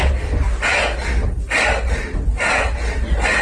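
A man breathing hard through a set of press-ups, with a short forceful exhalation about once a second, five in all.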